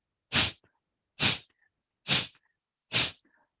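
A man's forceful exhalations through the nose with one nostril held shut by the thumb: four short, sharp puffs at an even pace, a little under a second apart, the pumping out-breaths of a single-nostril yogic breathing drill.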